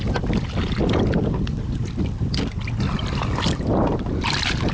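Water splashing in short bursts as a hand holds a fish down in the sea alongside a boat, over a steady rumble of wind on the microphone.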